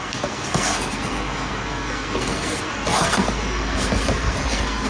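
Cardboard boxes being handled and turned around on a wooden desk: a few light taps about half a second in, then a brief scraping rustle a little over two and a half seconds in, the loudest part, over a low steady rumble.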